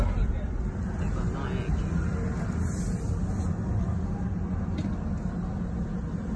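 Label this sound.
car interior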